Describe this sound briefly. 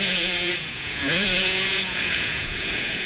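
Motocross dirt bike engine heard close up under riding, revving up and falling back again and again as the rider works the throttle through the corners and straights.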